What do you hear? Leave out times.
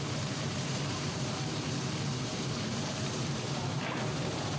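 Steaks and lamb racks sizzling on a restaurant's open grill: a steady loud hiss.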